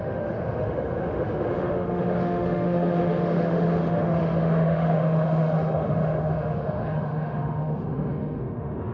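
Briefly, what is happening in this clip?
Propeller-driven aircraft flying past.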